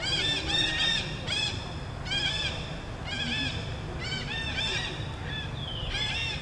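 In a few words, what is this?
monkey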